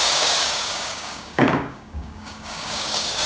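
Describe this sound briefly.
Long spiral binding wire rattling and scraping as it is pulled and dragged over a wooden table, in two long hissing stretches.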